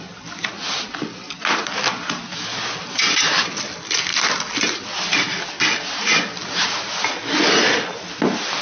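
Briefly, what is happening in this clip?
Plastic cling wrap being pulled off its roll, torn and stretched over a baking dish: a run of short crinkling, rubbing rasps.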